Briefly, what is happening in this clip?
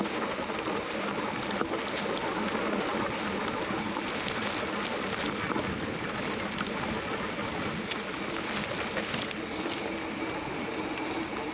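Mountain bike tyres rolling over a loose stony track: a steady crunching hiss with many small clicks.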